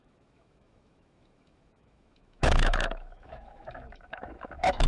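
Band-powered wooden speargun fired underwater: faint clicking gives way about two and a half seconds in to a sudden loud crack of the released bands and shaft, followed by rattling and crackling and a second loud, rough burst near the end.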